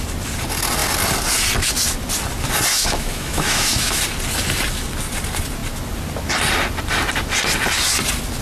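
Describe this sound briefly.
Sheets of vintage-style coffee-tinted background paper rustling and crinkling as they are handled, fanned and shuffled in the hands, with an occasional sharp click.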